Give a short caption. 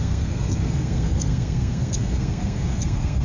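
Open-country ambience.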